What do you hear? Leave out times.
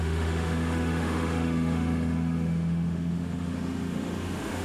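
CrossCountry Voyager diesel multiple unit pulling away and accelerating past.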